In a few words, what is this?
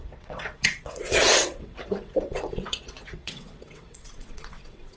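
eating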